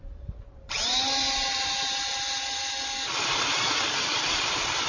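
Power drill spinning up about a second in with a quickly rising whine, then drilling a hole through the car's painted sheet-metal body for a power cable. The steady whine turns into a rough, noisy cutting sound about three seconds in as the bit bites into the metal.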